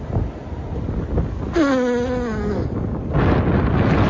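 Strong wind buffeting the phone's microphone, with a stronger gust near the end. About two seconds in, a person's voice holds one slowly falling note for about a second.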